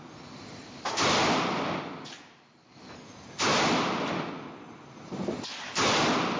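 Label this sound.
pistol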